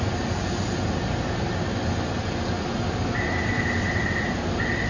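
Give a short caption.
Low steady rumble inside a standing Taipei Metro C301 train car.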